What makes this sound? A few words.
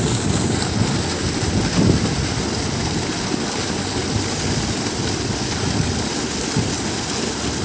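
water flow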